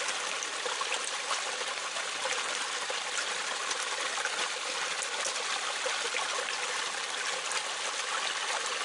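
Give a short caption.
Shallow stream trickling steadily over rocks.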